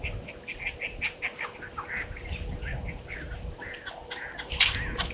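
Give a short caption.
Wild birds chirping and squawking.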